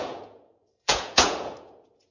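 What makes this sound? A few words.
pistol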